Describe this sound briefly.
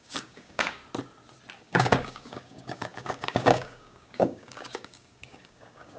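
Hands unpacking a small cardboard box.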